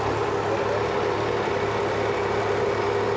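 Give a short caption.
Turbocharged VR6 engine of a VW Golf idling steadily with the bonnet open.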